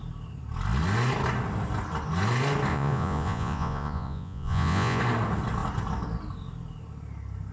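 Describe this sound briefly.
Audi TT RS Plus's turbocharged 2.5-litre inline five-cylinder engine, heard at the exhaust.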